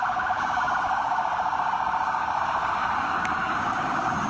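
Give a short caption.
Tram wheels squealing against the rails on a curve: a loud, steady, high-pitched screech held throughout.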